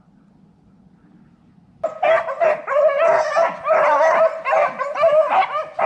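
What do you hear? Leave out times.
A pack of beagles in full cry while running a rabbit: several hounds baying and barking over one another without a pause.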